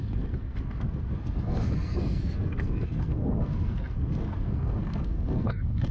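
Wind buffeting the microphone in a steady low rumble, with choppy water lapping against a kayak hull in short splashes and knocks.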